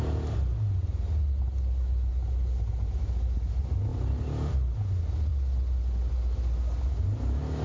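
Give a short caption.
Honda ADV150 scooter's single-cylinder engine running at low speed, its pitch rising and falling several times as the throttle is opened and eased off.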